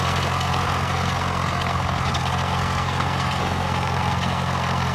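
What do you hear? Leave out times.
Fordson Major half-track tractor's engine running steadily as it pulls a plough.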